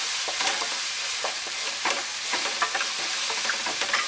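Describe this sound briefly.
Chopped onion and tomato masala sizzling in oil in a nonstick frying pan as powdered spices are stirred in with a wooden spatula. The steady sizzle carries frequent irregular light scrapes and clicks of the spatula against the pan.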